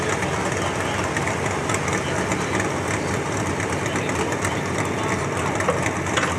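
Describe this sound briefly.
Big-block V8 pulling trucks at full throttle dragging a weight sled.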